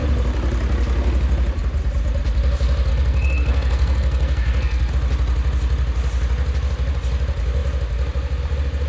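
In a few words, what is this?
ATV engine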